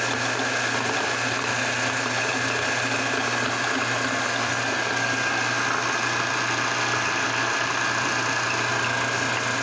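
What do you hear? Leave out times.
Irregular crackling and clattering as pieces are handled and dropped into the grinder.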